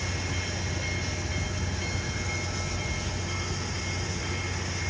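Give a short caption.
Union Pacific Big Boy 4014, a 4-8-8-4 articulated steam locomotive, making a steady rumble and hiss.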